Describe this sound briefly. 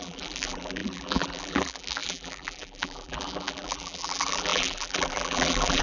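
Electric dirt bike tyres rolling slowly over dry leaf litter and twigs, crackling and crunching with scattered knocks and rattles from the bike.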